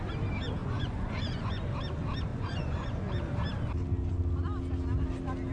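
Seagulls calling over and over, about two calls a second, over a low rumble of wind and surf. The calls stop about four seconds in, and a steady low hum takes over.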